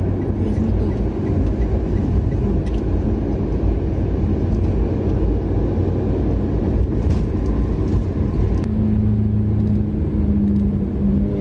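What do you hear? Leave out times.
Car cabin noise while driving on a smooth asphalt highway.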